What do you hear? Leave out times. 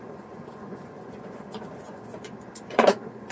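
Sharp knocks and clacks of PVC pipe pieces being pulled apart and knocked together as a pipe display stand is taken down.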